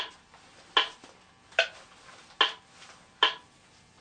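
Metronome clicking a steady beat at 73 beats a minute, five evenly spaced clicks.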